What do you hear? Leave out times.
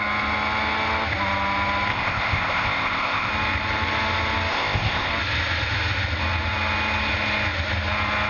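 Formula Mazda race car's rotary engine at full throttle, heard from onboard, its pitch climbing steadily through each gear and dropping briefly at each of several upshifts. A constant low rumble of wind and road noise runs underneath.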